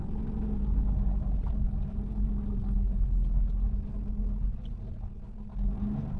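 Semi truck's diesel engine and road noise inside the cab while driving: a steady low rumble with a constant hum.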